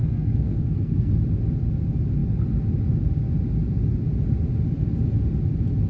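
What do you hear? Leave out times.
Boeing 777 cabin noise during the climb after takeoff: the engines at climb power and the airflow make a loud, steady low rumble.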